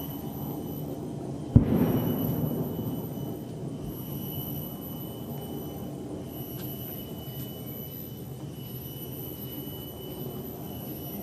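A single sharp knock about two seconds in, followed by a brief rustle that fades within about a second, over steady low rumbling background noise and a faint high steady tone.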